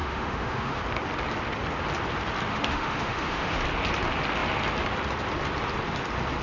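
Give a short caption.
Steady rain: a soft, even hiss with scattered light drop ticks.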